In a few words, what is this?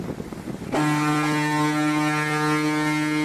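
ship horn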